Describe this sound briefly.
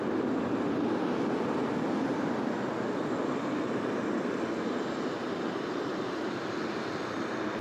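Embraer KC-390's twin IAE V2500 turbofan engines as the jet climbs away after takeoff.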